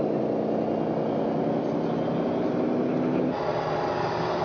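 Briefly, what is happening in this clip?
Simulated diesel truck engine sound from radio-controlled model trucks' sound modules: a steady engine note that climbs slightly in pitch.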